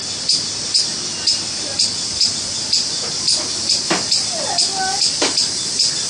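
A small animal's high, sharp chirping call, repeated evenly about twice a second.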